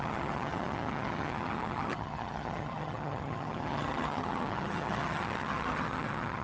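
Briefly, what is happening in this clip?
Road traffic in a city street: cars passing in a steady flow, swelling and fading several times.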